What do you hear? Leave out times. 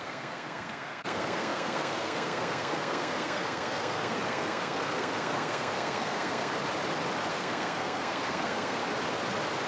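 Waterfall.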